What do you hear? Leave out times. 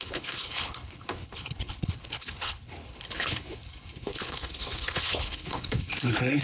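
Small scattered clicks, taps and rustles from hands handling a corrugated air-intake hose, its metal bracket and the intake manifold on top of the engine.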